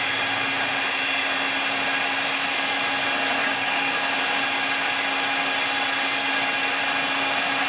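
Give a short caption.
Handheld electric mixer running at a steady speed, its beater whisking milk in a small steel cup: an even motor whine that does not change.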